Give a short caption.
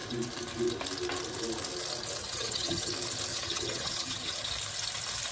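Butter sizzling in a hot frying pan.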